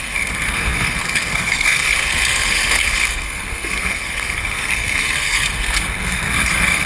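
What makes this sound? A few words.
kayak paddling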